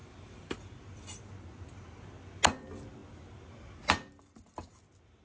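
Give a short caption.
Chinese cleaver knocking against a wooden cutting board and the chicken carcass as a cooked chicken is cut apart. About seven sharp knocks, spaced apart.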